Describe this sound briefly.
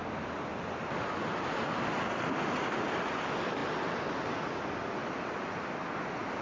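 Ocean surf.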